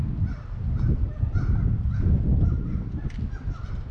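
Black-legged kittiwakes calling at their nesting cliff, short harsh calls about two a second, over a loud steady low rumble.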